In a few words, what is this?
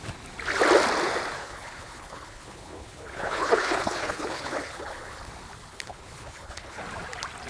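water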